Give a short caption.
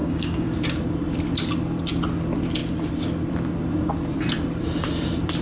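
Close-up eating sounds of sun-dried freshwater clams: many sharp clicks and cracks as the shells are prised apart by hand, with chewing and lip smacks.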